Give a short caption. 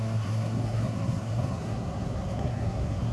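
New Holland CX8.90 combine harvester and a New Holland tractor running while the combine cuts and threshes rapeseed: a steady, heavy engine drone under broad machine noise.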